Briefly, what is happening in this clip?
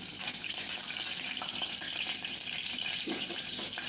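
Green chillies and whole spices sizzling and crackling in hot oil in an aluminium pressure-cooker pan, as a spatula stirs them with occasional clicks against the pan.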